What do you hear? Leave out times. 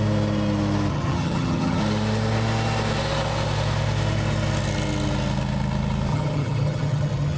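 2016 Exmark Lazer Z X-Series zero-turn mower with an EFI engine, running steadily while mowing.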